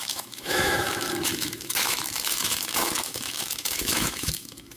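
Foil wrapper of a baseball card pack crinkling and tearing as it is ripped open by hand, with sharp crackles that are loudest about two and three seconds in, dying down near the end.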